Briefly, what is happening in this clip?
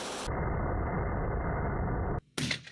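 9mm submachine gun fired at an indoor range.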